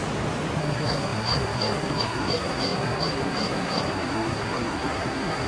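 A steady hiss of background noise with a cricket chirping about three times a second, in a run of some nine chirps from about a second in, starting again near the end.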